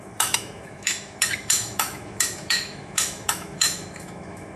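A metal spoon clinking and scraping against a small glass bowl as sauce is spooned out of it: a run of sharp, bright clinks at irregular intervals, about two or three a second.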